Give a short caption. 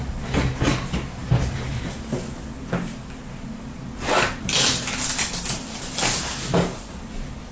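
Hands handling trading cards and their cardboard and plastic packaging: scattered sharp clicks and taps at irregular intervals.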